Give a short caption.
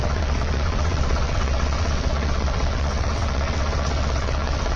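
Farm tractor's diesel engine idling steadily at low revs.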